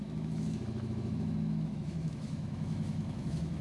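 An engine running steadily at idle nearby, a loud low hum whose pitch shifts slightly about two seconds in.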